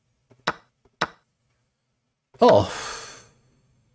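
Two sharp clicks about half a second apart, then a man's surprised "oh" that trails off into a breathy sigh.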